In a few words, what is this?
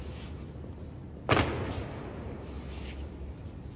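footsteps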